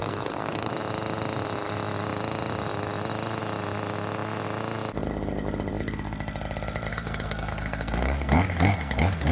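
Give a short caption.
Petrol brush cutter running.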